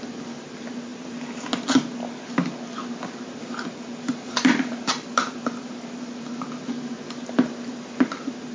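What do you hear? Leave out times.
A small spoon clicking and scraping against a pudding cup, with a few louder knocks of the cup against the high-chair tray, over a faint steady hum.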